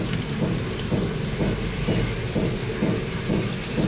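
Soft rhythmic scraping strokes, about three a second, as a walking catfish is worked against a bonti blade, over a steady background hiss.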